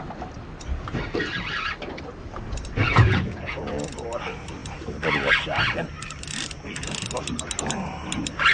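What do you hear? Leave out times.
Spinning fishing reel working as an angler fights a hooked fish, the reel's winding and drag running in irregular spells, mixed with knocks and bumps around the boat and indistinct voices.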